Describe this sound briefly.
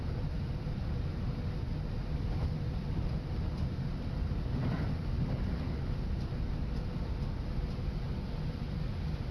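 Steady rumble of a Kintetsu Osaka Line electric train running, heard from inside the passenger car while it goes through a tunnel.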